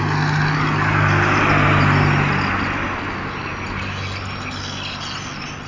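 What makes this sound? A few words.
car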